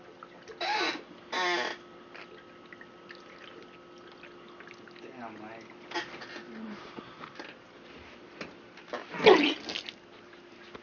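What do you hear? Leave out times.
A person trying to chug a drink, with liquid sounds and a few short voiced outbursts.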